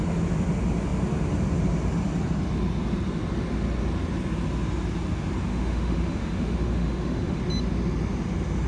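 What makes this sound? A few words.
machinery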